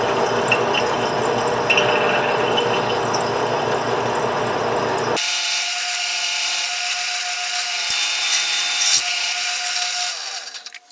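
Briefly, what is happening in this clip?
Bench drill press drilling into steel, the bit cutting with a steady whine.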